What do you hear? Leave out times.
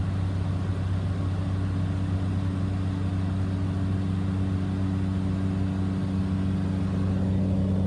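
Cabin drone of a Cessna 425 Conquest I's twin Pratt & Whitney PT6A turboprop engines and propellers in the climb. It is a steady, loud, low-pitched hum that holds level throughout.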